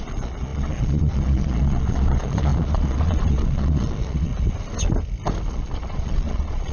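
Mountain bike running fast down a dirt forest singletrack: a steady low rumble of wind buffeting the on-bike camera's microphone, full of rattles, clicks and knocks as the bike goes over bumps and roots. The sound cuts off abruptly near the end.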